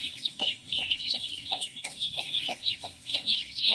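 Chickens: chicks peeping in a rapid stream of short, high, falling chirps, over short low clucks that come about three times a second.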